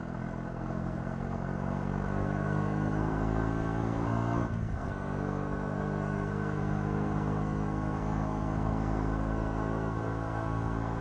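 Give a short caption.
Yamaha XSR 125's single-cylinder four-stroke engine through its stock exhaust, accelerating through the gears.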